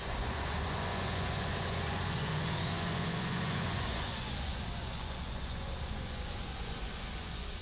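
A fire ladder truck's diesel engine running under load, heard from inside the cab, over a broad, steady rush of tyre and water noise as it drives through floodwater. A faint rising whine comes in about one and a half seconds in, and the engine note eases about three and a half seconds in.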